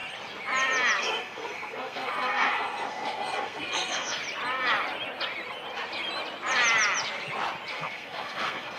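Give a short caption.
Cormorant nesting colony at close range: adults and chicks calling on the nests in a dense, unbroken chorus, with other birds calling behind.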